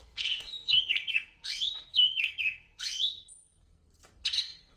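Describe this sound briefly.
Caged cucak ijo Medan (yellow-headed green leafbird) singing hard: a near-continuous stream of short, varied, fast-sweeping high notes with only brief pauses.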